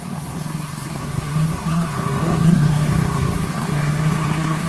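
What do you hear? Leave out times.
A motor engine running.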